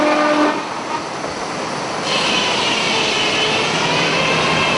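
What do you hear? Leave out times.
Jackson Lumber Harvester portable sawmill running and sawing through a log, with a steady whine over the noise of the cut.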